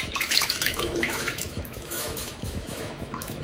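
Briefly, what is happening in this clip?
Water splashing and dripping in irregular small splashes.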